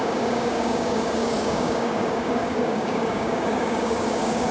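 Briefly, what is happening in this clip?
Osaka Midosuji Line subway train pulling into the platform and slowing to a stop, wheels on rail and running gear giving a loud rumble with several steady tones.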